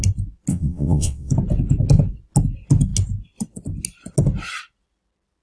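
Typing on a computer keyboard: a quick, uneven run of key clicks as a password is entered, stopping at about four and a half seconds.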